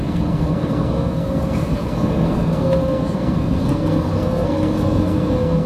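A tram in motion, heard from inside: a steady low rumble of the running gear on the rails with a steady whine held at one pitch above it.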